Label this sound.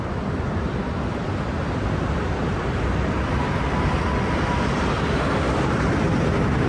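traffic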